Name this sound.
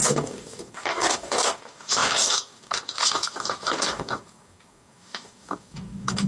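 plastic bag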